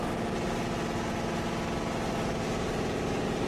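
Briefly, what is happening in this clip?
Steady machine hum made of several even tones.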